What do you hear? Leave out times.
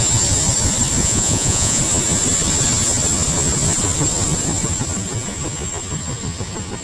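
Sikorsky-Boeing SB-1 Defiant compound helicopter in flight.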